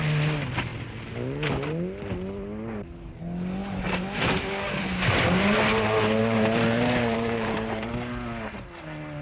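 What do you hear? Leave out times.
Mini Cooper rally car's four-cylinder A-series engine driven hard, revving up and dropping back through several gear changes.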